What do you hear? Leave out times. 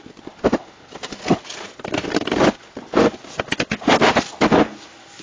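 Ceramic fiber insulation blanket and a steel ammo can being handled with gloved hands: irregular short rustles, scrapes and knocks as the blanket is pressed into the can, with quiet gaps between them.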